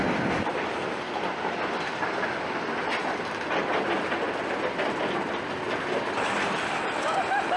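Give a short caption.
Tatra T6A5 tram running on street track, with wheel and motor noise over a steady street background and people talking nearby.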